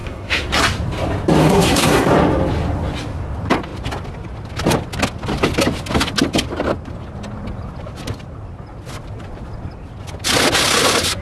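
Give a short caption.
Metal parts of a rusted gas grill knocking and clanking as it is taken apart.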